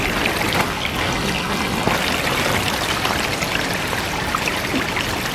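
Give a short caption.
Small, shallow creek running steadily over stones.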